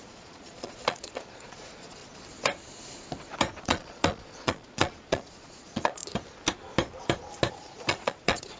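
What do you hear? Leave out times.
Repeated sharp metal knocks and taps, irregular and sometimes in quick pairs, as tools work at the alternator of a Honda CBR1000F engine to get it out.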